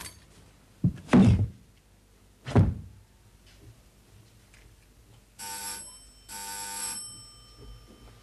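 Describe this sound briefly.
Four dull thuds.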